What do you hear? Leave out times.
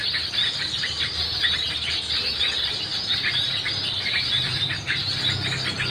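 Many quick bird chirps over a steady high-pitched drone of insects.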